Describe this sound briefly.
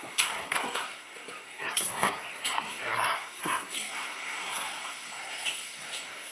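Two dogs play-wrestling, vocalizing in short, irregular bursts throughout.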